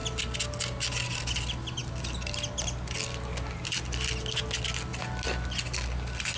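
Sika deer biting and crunching a flat cracker off stone paving: a quick, irregular run of crisp clicks, over a steady low hum and a few short held tones.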